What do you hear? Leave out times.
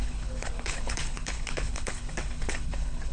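A deck of tarot cards being shuffled by hand: a string of irregular light card clicks and snaps, over a steady low hum.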